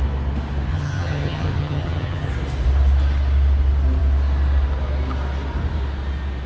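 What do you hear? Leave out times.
A steady low rumble with faint, indistinct voices in the background.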